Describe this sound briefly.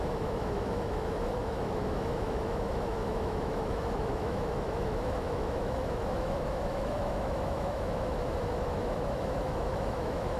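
Yamaha YZF-R6S inline-four engine running at steady cruising revs, its pitch wavering only slightly, under a constant rush of wind noise.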